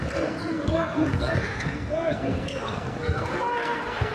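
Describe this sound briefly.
Live game sound in a gym: a basketball bouncing on hardwood, sneakers squeaking, and players and coaches calling out.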